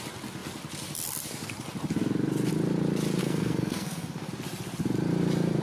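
A small engine running steadily, getting louder about one and a half seconds in, easing off briefly, then louder again near the end.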